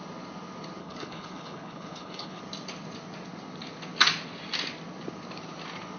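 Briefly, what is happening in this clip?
Small scattered clicks and taps of a bird working the pieces of a puzzle toy.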